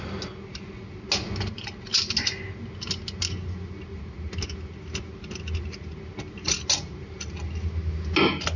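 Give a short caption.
Metal hand tools clinking and clicking: a cap-style oil filter wrench, socket extension and ratchet being fitted onto a newly hand-tightened spin-on oil filter, ready to snug it past hand-tight.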